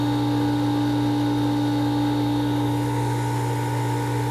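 A flush cart's 1.5 horsepower pump running steadily, circulating water through a geothermal loop to purge the air out. The sound is an even hum with a few steady tones.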